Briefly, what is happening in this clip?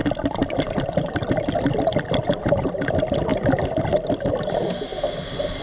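Underwater scuba breathing through a regulator.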